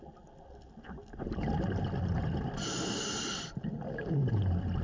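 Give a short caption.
Scuba diver breathing through a regulator underwater.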